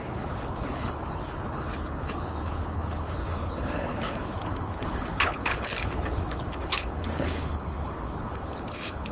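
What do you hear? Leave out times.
Metal parts and hand tools being handled on a gearbox mount.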